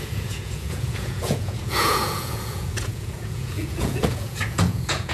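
Playing cards being handled and thrown: a few faint, scattered clicks and taps, the loudest near the end, with a short breathy rush about one and a half seconds in.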